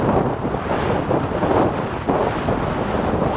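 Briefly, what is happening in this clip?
Wind buffeting the microphone of a camera on a motorcycle at highway speed: a loud, steady rushing that swells and dips unevenly.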